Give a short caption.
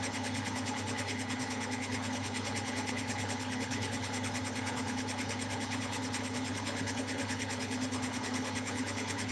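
Milling machine running steadily as its 60-degree dovetail cutter cuts the bedway of a model lathe bed, the table feeding the work past the cutter.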